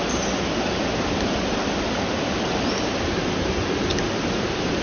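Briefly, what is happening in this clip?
Steady rush of a small forest stream.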